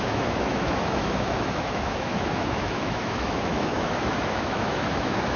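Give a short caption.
Swollen river in spate, running high and fast after days of persistent rain: a steady rush of churning white water.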